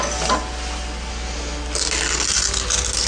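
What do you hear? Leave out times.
Computerized embroidery machine sewing a tack-down stitch on a quilt block, the needle running in a quick, even rhythm.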